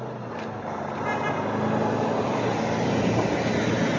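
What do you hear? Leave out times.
Electric motor and drivetrain of a radio-controlled truck whining as it drives over asphalt, the whine rising and falling in pitch as it speeds up and slows down, over road and tyre noise.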